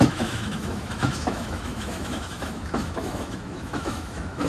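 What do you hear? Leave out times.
Railway train running along the track: a steady low rumble with irregular clacks and knocks from the wheels.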